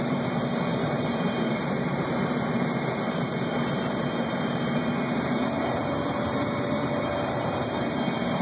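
Erickson S-64 Air Crane helicopter's twin turbine engines and main rotor running steadily at hover power, heard from inside the cockpit, as it hovers low over water to draw a tank load.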